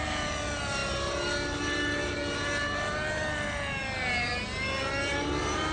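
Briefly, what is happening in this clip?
Radio-controlled model helicopter flying 3D aerobatics: the whine of its motor and rotor rises and falls in pitch as it manoeuvres.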